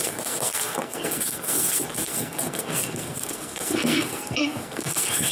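A sheet of origami paper being handled and folded on a wooden table: soft rustling and crinkling with small clicks and taps, and one sharper click about half a second in.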